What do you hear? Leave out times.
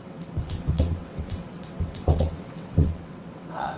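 Ab-wheel workout on a wooden floor.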